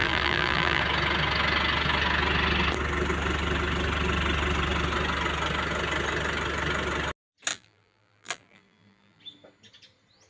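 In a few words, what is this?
diesel engine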